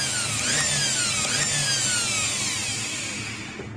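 Brushed motor of an electric hand planer, fitted with a small chuck, running at very high speed on power from a homemade 60 Hz DC-to-AC inverter and giving a high whine. Its pitch slides down, jumps back up twice in the first two seconds, then winds down and fades near the end.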